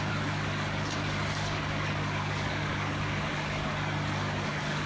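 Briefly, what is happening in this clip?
Aquarium pump and filter running: a steady low hum over a soft hiss.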